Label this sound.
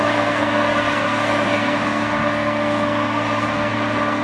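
motor grader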